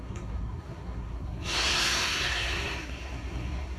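A person blowing out a big lungful of vape cloud: a sudden breathy hiss about one and a half seconds in, lasting about a second and then tailing off.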